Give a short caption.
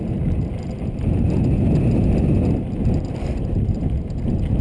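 Mountain bike rolling over a rough dirt trail, with a low rumble and rattle of tyres and frame that swells and fades with the terrain.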